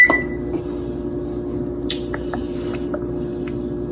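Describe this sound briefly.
Kitchen appliance control-panel beeps as its buttons are pressed.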